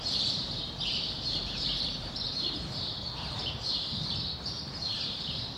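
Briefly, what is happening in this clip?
Small birds chirping busily and without a break, high-pitched, with the soft, dull beat of a horse's hooves cantering on arena sand underneath.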